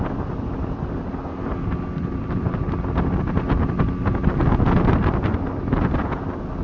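Speedboat running at speed: a steady engine hum under heavy wind buffeting on the microphone, with irregular sharp thumps.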